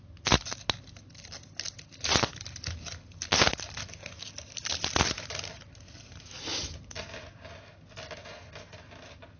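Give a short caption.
Foil wrapper of an NBA Hoops trading-card pack being torn open and crinkled by hand.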